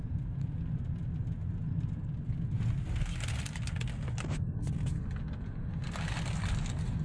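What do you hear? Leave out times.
Car cabin noise while driving.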